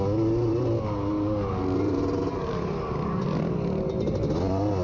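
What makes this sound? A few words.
ATV engine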